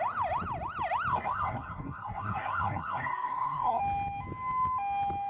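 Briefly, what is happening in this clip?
Fire-engine sirens sounding.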